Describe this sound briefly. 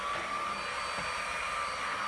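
Hoover ONEPWR Blade+ cordless stick vacuum running in hard-surface mode on a hard floor: a steady motor whine whose pitch wavers slightly now and then.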